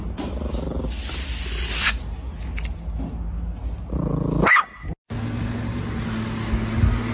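Air hissing out of a balloon for about a second, then a Yorkshire terrier growls and gives one sharp bark about four and a half seconds in.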